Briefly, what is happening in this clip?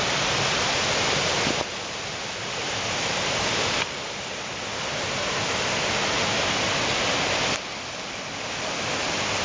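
Rushing mountain stream, swollen whitewater pouring over boulders in a steady rush, dipping abruptly in loudness for a moment a few times.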